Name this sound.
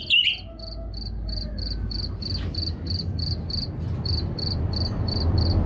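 thrush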